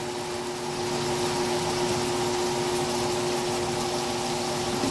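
Pork frying gently in a wok: a steady faint sizzling hiss with a low hum under it.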